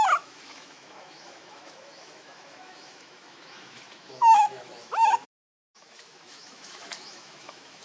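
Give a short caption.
Baby monkey crying.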